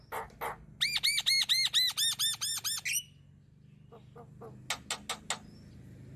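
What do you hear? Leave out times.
Javan myna (jalak kebo) singing hard: long runs of rapid, repeated harsh notes broken by whistles that sweep up and down, with a couple of short pauses.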